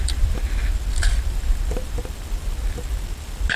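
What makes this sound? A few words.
shotgun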